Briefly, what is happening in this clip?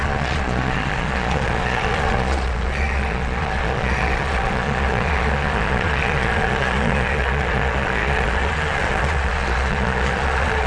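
Road bike ridden at speed: steady, heavy wind rumble on the camera microphone, with a steady hum from the tyres and drivetrain.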